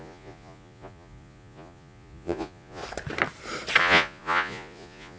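Page of a picture book being turned: a few faint ticks, then paper rustling for a second or two from about two and a half seconds in.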